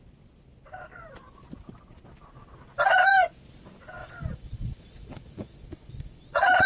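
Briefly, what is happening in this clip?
Chickens calling.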